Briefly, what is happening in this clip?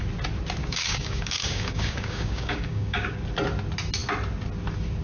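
Hand ratchet and torque wrench clicking as the seal cover bolts on a pump are tightened. The clicks come in irregular runs.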